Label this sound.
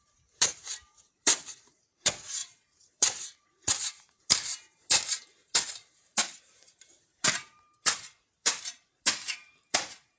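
digging tool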